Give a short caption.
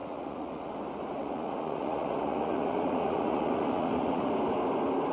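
Passenger train approaching and running past on the tracks.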